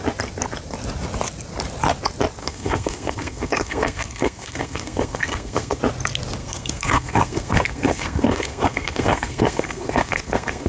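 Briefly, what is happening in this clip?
Close-up chewing of dry, crumbly chalk-like chunks.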